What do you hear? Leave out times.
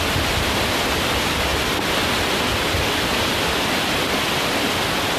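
Wind blowing through the treetops and leaves: a steady, even hiss with no break.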